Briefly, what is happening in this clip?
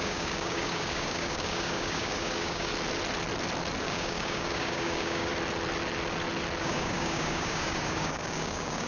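Steady engine and propeller drone of a light aircraft in flight, mixed with rushing air.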